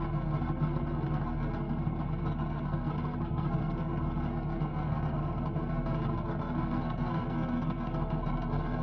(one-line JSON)
{"title": "Capital Metro - Freeride", "date": "2021-01-27 12:57:00", "description": "Bunch of rattling\nJrF Contact Mic taped to city bus seat. Recorded to 633.", "latitude": "30.26", "longitude": "-97.71", "altitude": "148", "timezone": "America/Chicago"}